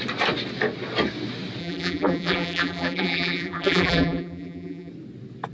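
A door shutting with a thump about four seconds in, after a scatter of small clicks and knocks.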